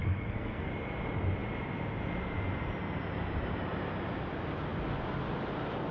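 Formation of two EA-18G Growler jets and an FG-1D Corsair flying overhead: a steady engine roar, with a faint whine that slowly drops in pitch as the aircraft pass.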